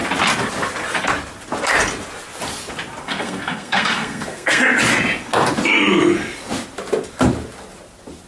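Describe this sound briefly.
Irregular knocks, bumps and sharp clicks, some loud thumps among them, of things being handled and a door opening or closing.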